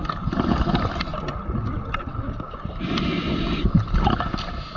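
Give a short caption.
Underwater scuba breathing.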